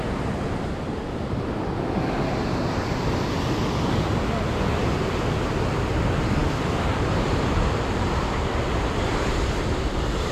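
Rough sea surf washing steadily against rocky shore, with wind buffeting the microphone.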